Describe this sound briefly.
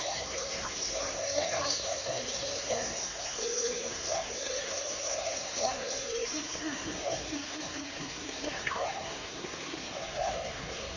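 Tropical forest background: a bird repeats short hooting notes, some rising and some held, with a fast wavering trill at times, over a steady high-pitched insect drone.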